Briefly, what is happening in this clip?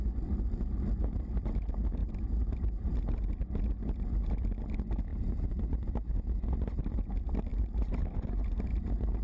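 Mountain bike ridden fast over a dirt forest track, heard through a bike-mounted action camera: a loud, steady rumble of wind and ride vibration on the microphone, with continual small rattles and knocks from the bike over the bumpy ground.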